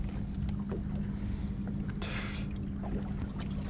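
Steady low hum of the boat's motor running, with a brief hiss about two and a half seconds in.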